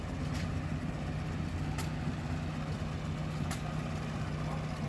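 Vintage hit-and-miss stationary gas engines running: a steady low hum with sharp clicks at uneven intervals, one every one to two seconds.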